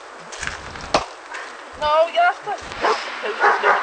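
Two blows of a long-handled hand tool striking the ground, about half a second apart, followed by a short, high, wavering cry.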